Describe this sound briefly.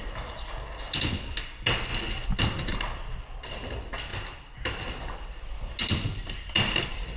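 Skateboard wheels rolling on ramps and floor, broken by several sharp knocks of the board hitting the ramp surfaces, the loudest in two groups of three.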